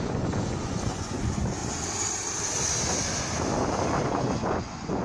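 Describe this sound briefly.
Twin-engine jet airliners on final approach, passing low overhead one after another: each one's engine roar and high whine swells and fades as it goes over. The sound breaks off abruptly at cuts between clips.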